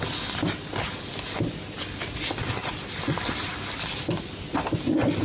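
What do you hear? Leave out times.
Folded paper instruction leaflets being unfolded and handled, giving faint, irregular rustles and crinkles.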